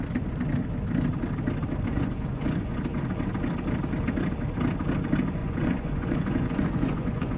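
An engine running steadily: a low, even rumble with a faint crackle over it.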